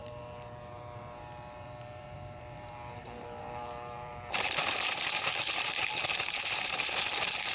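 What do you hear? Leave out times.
Hamilton Beach 7 Speed Blendmaster blender motor running with the jar off, a steady electric whine that breaks briefly a couple of times.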